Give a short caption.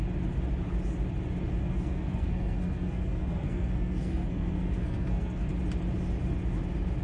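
Steady cabin noise inside an Airbus A320 in flight: the even rush of air past the fuselage and the engine drone, heavy in the low end with a constant low hum.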